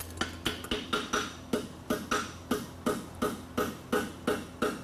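Farrier's hand hammer striking a red-hot steel horseshoe on the horn of a steel anvil: a steady run of ringing blows, about three a second.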